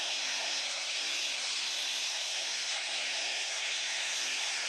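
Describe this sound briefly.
Multi-engine modified pulling tractors running loud, their engines giving a steady, hard mechanical din.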